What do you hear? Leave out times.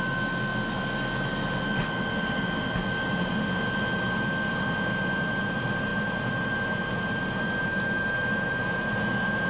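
Helicopter turbine engine heard from inside the cabin, its whine rising slowly and steadily in pitch as it spools up on the ground, over a steady low hum.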